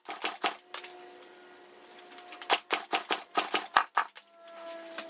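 Kawasaki two-stroke dirt bike being kick-started, the engine turning over with a rapid clatter but not firing: it does not start. Two rounds of kicks, one at the start and another about two and a half seconds in.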